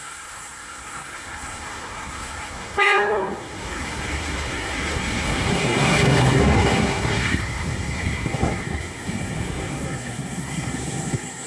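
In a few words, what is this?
train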